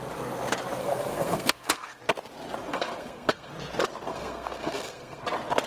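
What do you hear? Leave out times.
Skateboard rolling on concrete.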